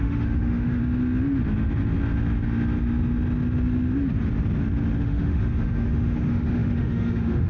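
Triumph Speed 400's single-cylinder engine accelerating hard through the gears. Its pitch climbs, then drops at upshifts about a second and a half and about three and a half seconds in, then holds steady. Heavy wind noise on the microphone.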